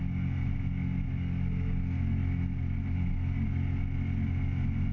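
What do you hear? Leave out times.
Motorcycle engine running steadily under way at about 80 km/h, heard close from on the bike.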